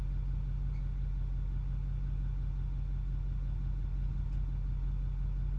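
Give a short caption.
2008 Ford F-350's 6.4-litre Power Stroke V8 diesel idling steadily, heard from inside the cab.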